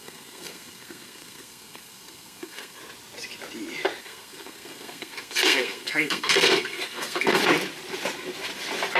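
Scissors slitting the packing tape on a cardboard box, faint at first, then the box's cardboard lid pulled open with scraping and a few sharp knocks in the second half.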